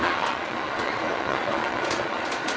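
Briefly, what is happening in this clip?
E531 series electric train running at speed, heard from the driver's cab: steady wheel-on-rail noise with sharp clicks of the wheels over the track.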